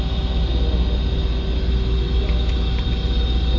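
Steady machine hum of a powered-up CNC lathe standing with its spindle stopped: a strong low drone with a few thin steady whines over it. A couple of light clicks about two and a half seconds in as the control-panel keys are pressed.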